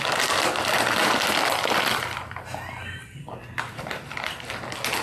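Foil chip bag crinkling and rustling as it is handled and tipped to the mouth, a dense run of crackles that dies down about two seconds in, leaving fainter scattered rustles.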